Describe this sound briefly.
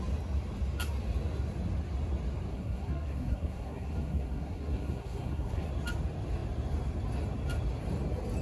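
Slow-moving freight train of flatcars and autorack cars rolling past close by: a steady low rumble of steel wheels on the rails, broken by three sharp metallic clicks.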